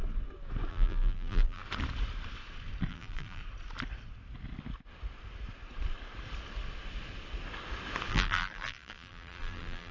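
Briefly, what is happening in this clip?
Whitewater rapids rushing around a kayak, high snowmelt water, with paddle strokes and waves splashing over the boat.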